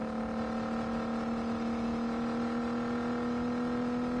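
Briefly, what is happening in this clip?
Royal Enfield Continental GT 650's 648 cc parallel-twin running through an aftermarket Diablo full exhaust, heard from the saddle while riding. It holds a steady engine note for most of the stretch.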